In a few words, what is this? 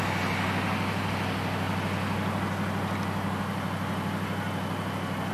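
diesel locomotive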